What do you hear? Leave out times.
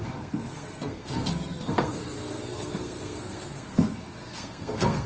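Injection molding machine running, a steady mechanical hum broken by several sharp clunks from its moving parts.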